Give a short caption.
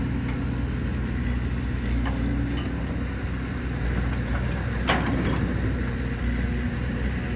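Caterpillar hydraulic excavator's diesel engine running steadily while it digs soil, with a few sharp knocks scattered through.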